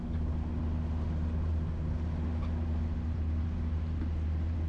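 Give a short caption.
A 200 hp Mercury outboard motor running steadily as the boat cruises, a constant low hum with wind and water noise over it.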